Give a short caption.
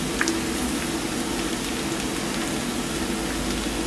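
Sliced onions and curry leaves frying in oil in a pan, a steady sizzle, with a few light clicks scattered through it.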